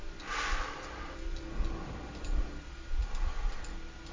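Light, scattered clicks of a computer mouse, with a short soft hiss about half a second in.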